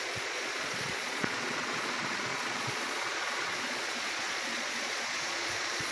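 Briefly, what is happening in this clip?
Steady rushing hiss of background noise, with a few faint clicks scattered through it.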